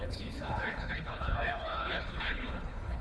Taipei, Taiwan - Anti-nuclear movement
No NUKE, Binaural recordings
中正區 (Zhongzheng), 台北市 (Taipei City), 中華民國